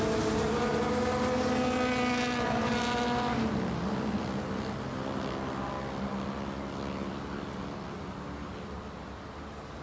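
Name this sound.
motorcycle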